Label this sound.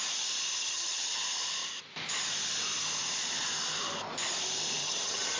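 hiss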